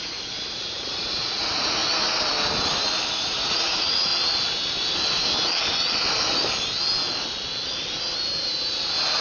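Holy Stone HS110D quadcopter's propellers whining in flight, the pitch wavering up and down as the motors change speed to hold the drone against strong wind. The sound swells louder several times, most strongly about five and a half seconds in, as the drone comes close overhead.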